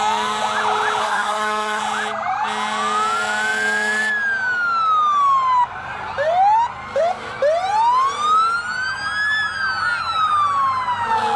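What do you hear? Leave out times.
Several fire truck and ambulance sirens wailing together, their pitches rising and falling out of step with one another. Three long, steady horn blasts cut in and stop sharply over them.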